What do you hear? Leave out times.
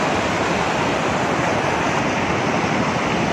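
Fast water rushing down a concrete-lined channel.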